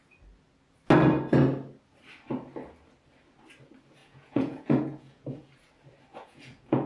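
Irregular knocks and thunks of kitchenware, about seven in all, the loudest about half a second in. A stainless steel mixing bowl is put down on a wooden table, and a utensil knocks against a plastic bowl while whipped cream is scooped and tapped off it.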